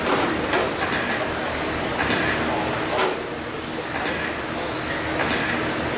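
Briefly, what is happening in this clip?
Electric 1/10-scale Vintage Trans-Am RC cars racing on a carpet track. The motors and drivetrains whine, rising and falling in pitch as the cars accelerate and brake, over tyre noise, with a few sharp clicks.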